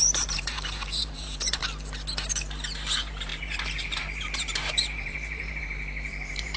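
Male regent bowerbird calling during his courtship display: scattered short chirps, clicks and squawks. A long, even high trill starts about halfway and holds to the end.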